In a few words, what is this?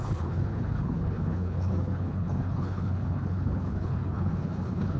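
boat engine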